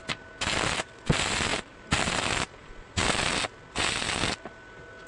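Stick-welding arc crackling in four short bursts, each about half a second to a second long, as the electrode tack-welds a steel plate onto a motorcycle sprocket. A few quick clicks of the rod striking the arc come first.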